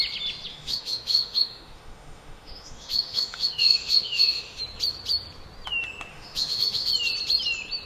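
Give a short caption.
Woodland birds singing in spring.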